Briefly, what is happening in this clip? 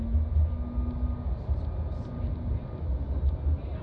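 Flexity tram running along the track, heard from inside the driver's cab.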